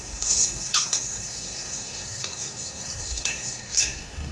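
Metal spoon whisking curd in a stainless steel bowl: a soft wet swishing, with a few sharp clinks of the spoon against the bowl, the clearest about half a second in and near three and a half seconds in.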